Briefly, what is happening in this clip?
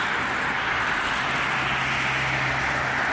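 Distant vehicle noise: a steady low rumble and hiss.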